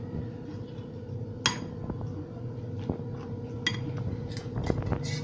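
A metal spoon clinking and scraping against a bowl as flour and ghee are mixed. There is a sharp clink about one and a half seconds in, another about three and a half seconds in, and a run of lighter clicks near the end, over a faint steady hum.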